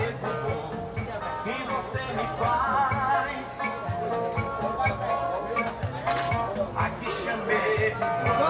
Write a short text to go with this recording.
Feira, Vendedor de cd's toca arrocha no seu carrinho de som. Market place, CD salesman plays arrocha in your sound car.